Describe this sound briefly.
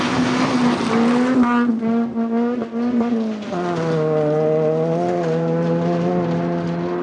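Suzuki Swift rally car's four-cylinder engine driven hard, its pitch climbing steadily under full throttle and dropping sharply at gear changes and lifts. Several separate passes follow one another, the sound changing abruptly where the shots cut.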